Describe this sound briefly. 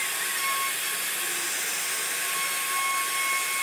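CNC router spindle carving a relief pattern into a wooden panel: a steady high hiss with a thin whine that comes and goes.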